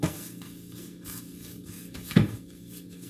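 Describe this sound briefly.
Hands tearing off pieces of risen bread dough and shaping them.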